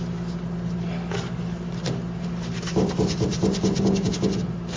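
A paintbrush rubbed quickly back and forth on a paper surface to wipe off excess paint: a fast run of scratchy strokes starting about three seconds in and lasting about a second and a half, with a couple of lighter single scrapes before it. A steady low hum runs underneath.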